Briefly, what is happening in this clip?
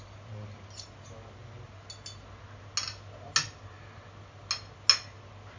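Metal fork and spoon clinking and scraping against a plate of fried rice: a dozen or so short, sharp clinks at irregular intervals. A low steady hum runs underneath.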